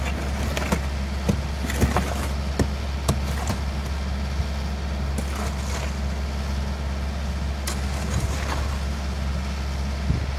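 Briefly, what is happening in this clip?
Kobelco SK50 mini excavator's diesel engine running steadily, with frequent short clanks and knocks from the machine at work.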